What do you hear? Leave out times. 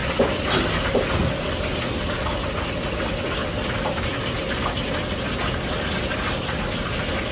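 Hot oil in a wok sizzling and crackling steadily as potato-starch-coated chicken pieces deep-fry, over a faint steady hum. A few sharp metal clicks stand out.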